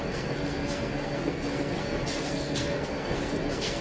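Suburban electric train (elektrichka) running, heard inside the carriage: a steady rumble of wheels on rail and a low, even hum, with a few sharp clicks in the second half.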